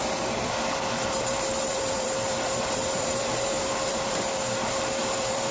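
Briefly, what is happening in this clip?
Bosch brake lathe running with a brake rotor spinning on its arbor: a steady mechanical drone with a held mid-pitch whine and a high hiss.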